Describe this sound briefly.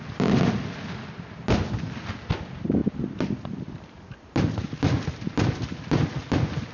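Daytime aerial fireworks.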